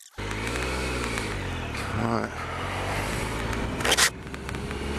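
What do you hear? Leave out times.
Triumph Explorer XCa's three-cylinder engine riding a grassy farm track.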